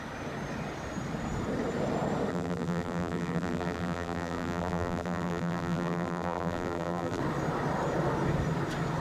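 The engine of a crane running steadily, a low hum that grows a little louder about two seconds in.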